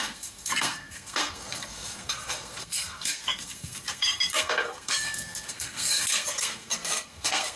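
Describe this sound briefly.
Hand hammer striking a large steel knife blank, cut from a disc-plough disc, on an anvil block.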